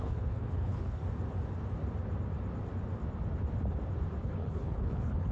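Low, steady rumble of the passenger ferry Lobo Marinho's engines as the ship moves slowly past close by.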